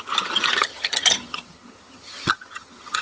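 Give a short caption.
Rustling and light clicking of small gear being taken out of a leather pouch.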